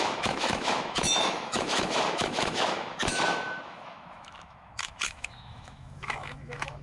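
A rapid string of about fifteen gunshots fired in quick succession over about four seconds, a shooter's timed run on the range. About a second and a half after the string ends, two fainter bangs follow close together.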